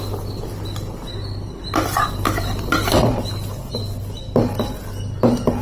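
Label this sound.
ladle and pan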